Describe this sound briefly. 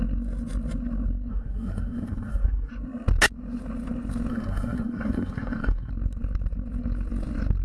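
Scott Spark 960 mountain bike riding down a dirt and gravel trail, heard from a camera on the bike: a steady low rumble of tyres rolling over the ground, with many small clicks and rattles from the bike over the bumps.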